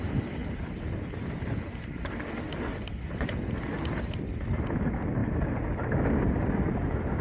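Trek Top Fuel 8 mountain bike descending a dirt singletrack: wind buffets the camera microphone over the tyre rumble, with scattered clicks and rattles from the bike over bumps and a harder knock near the end.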